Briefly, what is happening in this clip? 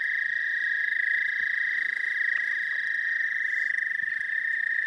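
A chorus of toads trilling.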